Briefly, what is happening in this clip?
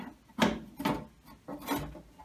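The metal outer cover of a Pioneer TX-8500 II tuner being slid back off its chassis, scraping in about four short strokes.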